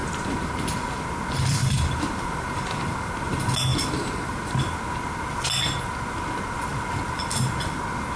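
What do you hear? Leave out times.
Metal fork clinking against a bowl while picking up pieces of food.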